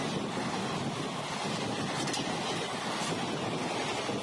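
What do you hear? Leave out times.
Passenger coaches of an express train rushing past at speed: a loud, steady roar of steel wheels on the rails and moving air.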